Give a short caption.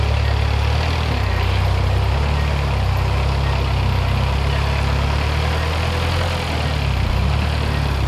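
Engine of a truck-mounted forklift running steadily as it drives carrying a load of lumber.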